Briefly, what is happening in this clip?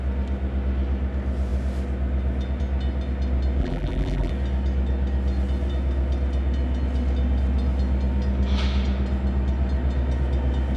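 Two CN diesel freight locomotives running steadily as they approach hauling a loaded ore train, a deep continuous engine drone.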